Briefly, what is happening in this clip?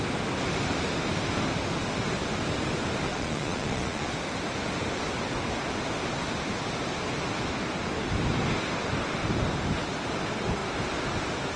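Rough ocean surf breaking against offshore sea stacks: a steady wash of crashing waves and spray.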